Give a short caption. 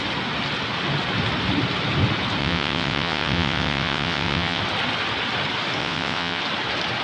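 Heavy rain pouring steadily onto pavement and roofs, a dense even hiss.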